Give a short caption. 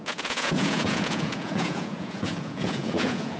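Aerial fireworks shells bursting one after another, about eight sharp bangs that each trail off.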